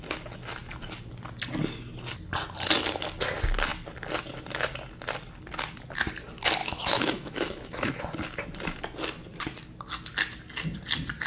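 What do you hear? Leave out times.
A person biting into and chewing pani puri, the crisp fried puri shells crunching and cracking between the teeth, with several louder crunches spaced throughout.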